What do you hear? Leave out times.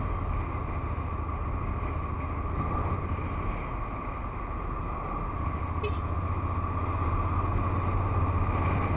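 Honda NC750X DCT motorcycle being ridden in traffic: its parallel-twin engine runs steadily under road and wind noise picked up by a camera on the bike.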